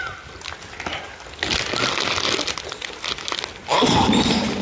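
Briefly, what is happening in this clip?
Irregular crackling and rustling as gray langurs pick roasted chickpeas out of a person's palm and handle and eat them.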